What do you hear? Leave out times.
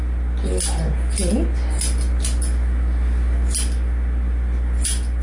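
Grooming scissors snipping through dog hair: about ten short, sharp snips at an uneven pace, over a steady low hum.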